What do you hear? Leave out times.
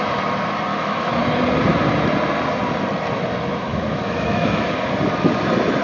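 Kubota DC-95 combine harvester running steadily as it works, its engine and threshing machinery giving a constant pitched hum.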